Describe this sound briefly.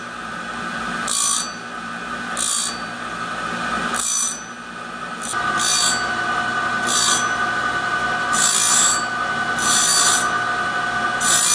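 Abrasive wheel on a Rockwell grinder sharpening the teeth of a hole saw one at a time.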